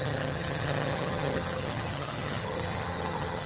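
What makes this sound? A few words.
car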